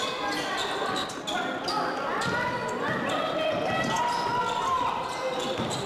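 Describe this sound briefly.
A basketball being dribbled on a hardwood gym floor, with sneakers squeaking in short chirps, echoing in a large gym.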